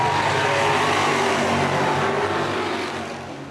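Sportsman stock car engines running hard as the cars race around the track. The sound is loud and steady, then fades away over the last second.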